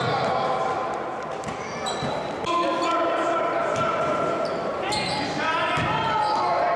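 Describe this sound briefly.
Basketball being dribbled on a hardwood court in a large, echoing gym, with players' and spectators' voices calling out over the game.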